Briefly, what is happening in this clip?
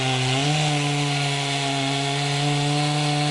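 Chainsaw carving into a wooden tree stump.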